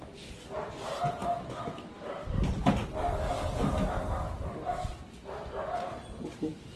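Kennelled Phu Quoc ridgeback dogs whining and yipping in short, repeated calls. A low rumble with a sharp knock comes in about two and a half seconds in.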